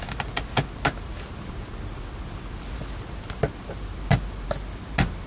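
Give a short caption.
Plastic sports water bottle being handled, its lid twisted and snapped shut, making a dozen or so sharp, irregular plastic clicks and taps.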